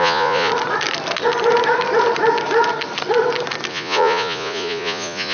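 A dog whining in several drawn-out cries, one after another, with short gaps, over scattered sharp clicks.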